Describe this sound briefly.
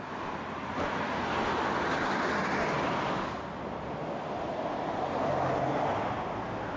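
Road traffic: several cars pass one after another, the tyre and engine noise swelling and fading each time.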